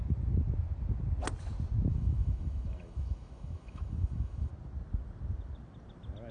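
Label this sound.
golf shot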